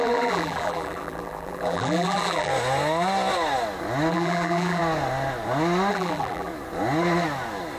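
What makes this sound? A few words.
chainsaw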